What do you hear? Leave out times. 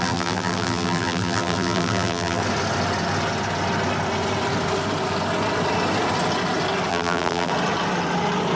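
Several modified drag-style street cars' engines running loudly at low speed as the cars roll past one after another, with a steady, unbroken rumble.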